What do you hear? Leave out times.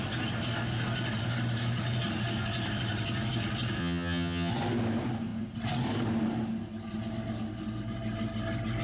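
Buick 455 Stage 1 V8 running steadily through its dual exhaust, with the throttle blipped several times.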